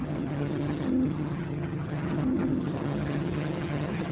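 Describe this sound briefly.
Motocross bike engine heard from on board, revving hard and falling back again and again as the rider accelerates out of corners and over jumps and shuts off for braking.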